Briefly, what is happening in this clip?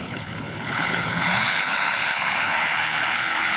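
Big-engined mud-bog truck running loud, its engine revved up and down several times.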